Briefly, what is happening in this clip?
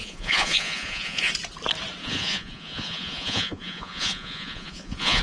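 Scattered clicks, scrapes and rustles of hands handling a baitcasting rod and reel.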